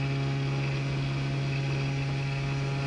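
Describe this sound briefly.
Propeller aircraft engine running steadily in flight, heard close up from on board: a constant low drone with a buzzing stack of overtones.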